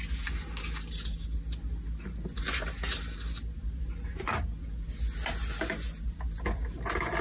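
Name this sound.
tape runner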